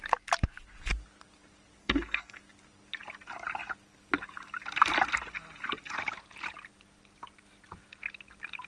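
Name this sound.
water splashing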